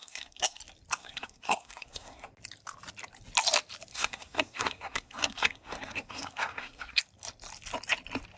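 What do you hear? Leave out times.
Close-miked eating of ramen and dumplings.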